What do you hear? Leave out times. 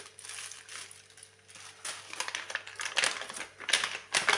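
Irregular crinkling and crunching rustles from whole dried spices being handled and picked out to add to the pot.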